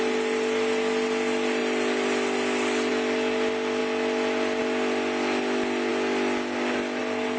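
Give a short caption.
Compressed-air spray gun hissing steadily as it lays clearcoat, over a constant machine hum.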